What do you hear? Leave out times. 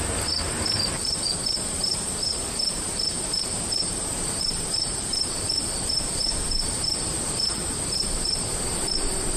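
Crickets chirping in a quick, regular run of short chirps with brief pauses, over a constant high-pitched insect hum.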